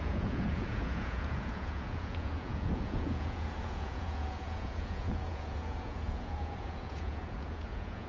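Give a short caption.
Road traffic noise from cars on a city street, under a loud, steady low rumble.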